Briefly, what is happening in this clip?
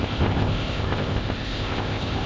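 Derny pacing motorbike's small engine running steadily just ahead, mixed with heavy wind noise on the microphone at racing speed.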